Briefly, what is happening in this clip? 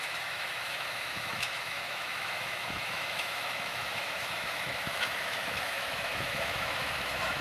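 Tractor engine running under load as it tows a manure spreader whose rear spinners are throwing out cattle manure, growing steadily louder as it approaches.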